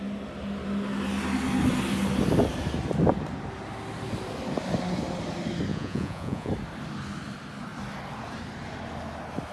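A motor vehicle nearby: a steady low engine hum, then a rush of sound that swells about one to three seconds in and fades. A few knocks of the phone being handled come around the loudest point.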